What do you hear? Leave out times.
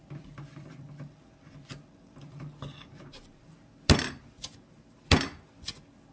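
A metal spoon clinking and scraping against a speckled enamel bowl as a powdered cookie mix is stirred with water.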